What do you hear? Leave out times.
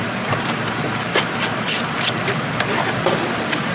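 A sanding block rubbed by hand over the wooden spindles and back of a rocking chair: scratchy strokes that come in spells, with pauses between, over a steady low hum.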